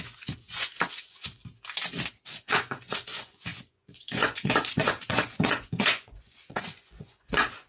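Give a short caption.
Knife chopping unpeeled onions on a wooden cutting board: irregular knocks of the blade on the board, mixed with the rustle of dry onion skins.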